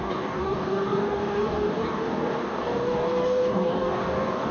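4x4 vehicle driving along a lane: engine and drivetrain running, with a whine that rises steadily in pitch as the vehicle gathers speed.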